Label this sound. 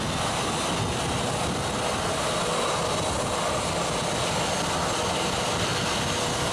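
jet engine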